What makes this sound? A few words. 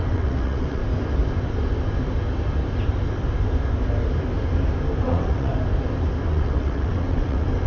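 ship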